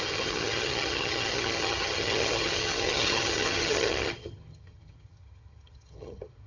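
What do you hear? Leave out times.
Angle grinder with a cut-off wheel cutting through a rolled-up roll of galvanized steel hardware cloth, running steadily.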